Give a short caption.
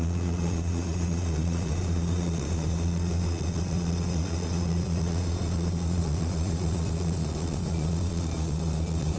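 Jet airliner cabin noise on landing approach: a steady engine drone and airflow rush.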